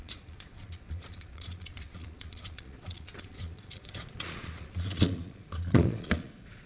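Metallic clicks and rattles of a hand lever grease gun being handled as its head is unscrewed from the steel barrel, with a few louder knocks past the middle.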